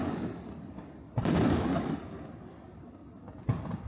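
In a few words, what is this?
fireworks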